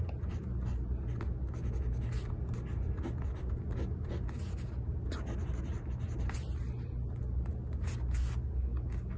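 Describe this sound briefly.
Pen scratching on lined paper in quick, irregular strokes as someone writes by hand in cursive, heard close up over a low steady hum.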